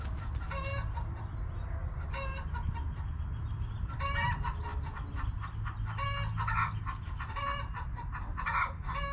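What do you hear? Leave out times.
Backyard hens clucking.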